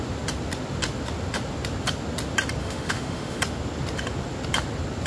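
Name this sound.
tapping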